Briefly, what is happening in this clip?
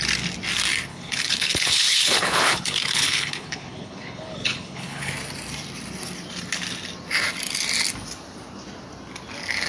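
Small plastic toy wheels rolling and scraping over rough concrete in repeated gritty bursts as the toy is pushed back and forth by hand.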